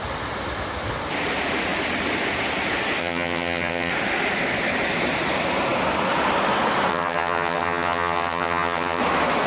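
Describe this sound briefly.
Waterfall and the water pouring over the rock below it: a steady rush of falling water.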